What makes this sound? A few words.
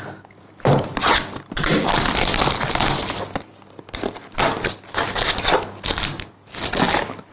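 card pack wrapper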